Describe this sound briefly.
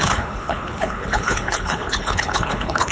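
A Samoyed biting and chewing a raw cucumber, with crunches at irregular intervals.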